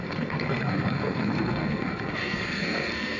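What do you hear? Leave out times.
Scuba diver breathing through a regulator underwater.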